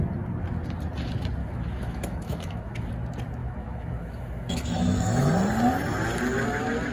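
Electric moped's 72-volt, 2 kW hub motor whining, rising steadily in pitch as it accelerates away, from about four and a half seconds in. Before that there is only a low rumble with a few faint clicks.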